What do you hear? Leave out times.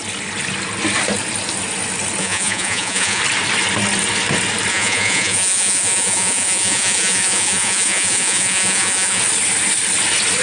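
Kitchen tap running into a sink over a plastic colander of raw chicken wings as they are rinsed.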